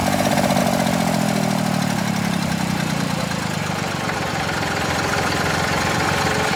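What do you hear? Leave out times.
Fordson Dexta tractor's three-cylinder diesel engine, just brought back to life after restoration.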